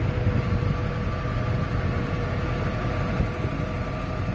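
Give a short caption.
Ford Bronco engine idling steadily with the hood open, a steady whine mixed in with the running. The owner suspects a vacuum leak.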